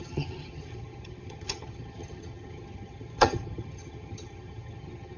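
A few sharp metallic clicks as pliers work spring hose clamps onto a rubber fuel line: three in all, the loudest about halfway through, over a steady low hum.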